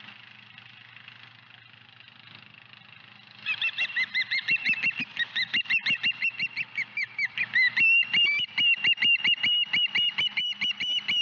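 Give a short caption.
Juvenile osprey food-begging.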